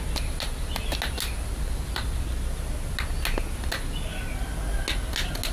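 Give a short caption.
Sharp plastic clicks, a dozen or so at irregular intervals, as the Vivo Y71 phone's case is pried open by hand and its clips snap loose.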